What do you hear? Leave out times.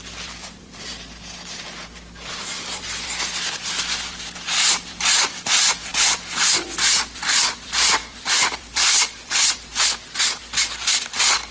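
Rubbing strokes over a painted wooden sample board as liming wax is worked in.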